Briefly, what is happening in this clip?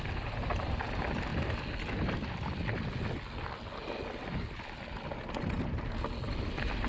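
Mountain bike descending a dirt singletrack at speed: tyres rolling over dirt and loose gravel, the bike rattling and knocking over bumps, with wind rumbling on the microphone.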